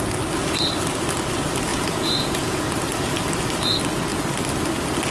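Steady rain falling, an even hiss with faint scattered pattering drops. A short high chirp repeats about every second and a half.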